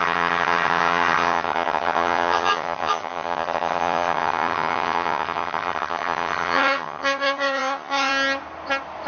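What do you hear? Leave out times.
Lorries and cars passing at speed on a dual carriageway, with tyre roar and engine drone.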